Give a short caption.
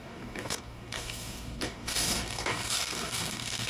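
Handling noise of a small V8 live sound card and its cables being moved on a tabletop.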